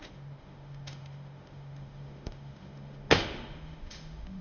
Montreal: RCA Building (outside) - RCA Building (outside)
equipment used: Stereo field recorder (Zoom H2)
Just outside the building by a dumpster